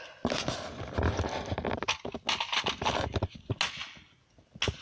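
Broken plastic toy gun clattering as it is handled, loose pieces rattling, followed by a few separate sharp knocks.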